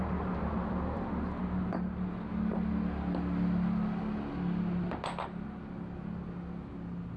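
Sharp metallic clinks of metal parts and tools being handled, a few single ones and then a quick cluster of three or four, over a steady low motor hum.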